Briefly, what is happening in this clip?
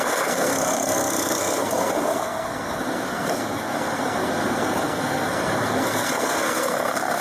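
Tractor-PTO-driven disc wood chipper (Teknamotor Skorpion 250 RG-2/90) running under load as logs are fed through its tracked infeed into the cutting disc, a dense steady machine noise that wavers in pitch.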